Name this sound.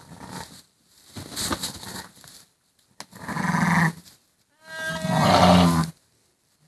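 sheep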